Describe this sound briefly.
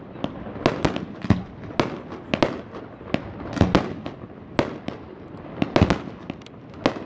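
Fireworks display.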